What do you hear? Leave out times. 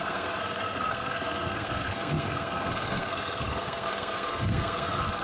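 An engine idling steadily, with a few short low thumps.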